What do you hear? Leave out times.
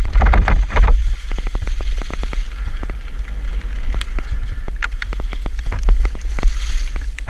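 Mountain bike descending a wet dirt trail at speed: tyres on mud, with frequent irregular knocks and rattles from the bike over bumps and roots. Heavy wind buffeting on the microphone.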